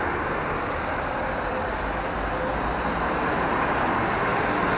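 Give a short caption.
Street ambience dominated by steady road traffic noise.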